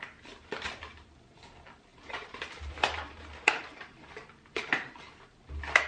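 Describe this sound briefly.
Small paperboard box being peeled open by its pull tab and unpacked: cardboard tearing and rustling, with scattered sharp clicks and taps as the inner box is pulled out.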